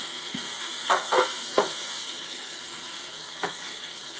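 A roast searing in a cast iron skillet, sizzling steadily. A few short knocks come about a second in, and one more near the end.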